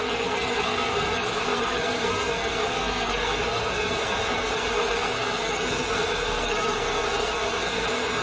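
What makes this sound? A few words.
gas torch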